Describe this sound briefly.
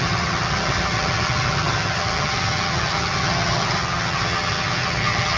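DJI Phantom 2 quadcopter's four motors and propellers running steadily with the drone aloft, heard loud and close from the camera mounted on it: a constant buzzing hum whose pitch wavers slightly.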